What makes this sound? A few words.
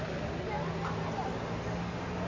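car engine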